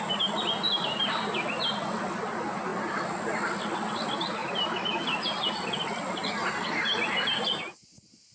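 Small birds chirping and twittering in quick runs of short high notes over a steady outdoor background hiss, with a thin steady high tone; it all drops away suddenly near the end.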